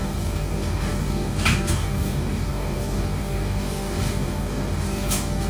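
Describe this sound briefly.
Room tone of an empty room: a steady low hum with a few faint clicks and knocks.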